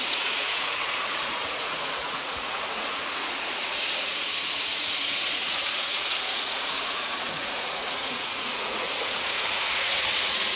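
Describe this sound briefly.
N scale model steam locomotives with smoke units running with their passenger cars on a layout.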